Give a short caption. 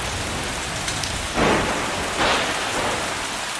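Thunderstorm: steady heavy rain with repeated thunder claps that each roll away, two to four per cycle.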